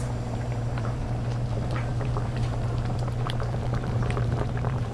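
Food bubbling and crackling as it cooks, with many small pops over a steady low hum; the pops grow busier about two seconds in.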